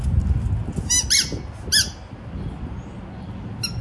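Rubber squeaky dog toy being squeezed by hand, giving a few short high squeaks: two close together about a second in, another at two seconds and a faint one near the end.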